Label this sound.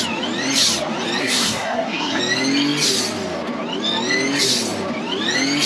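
car engine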